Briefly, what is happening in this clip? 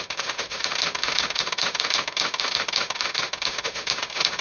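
Typewriter keys clacking at an uneven typing pace, broken by a few short pauses.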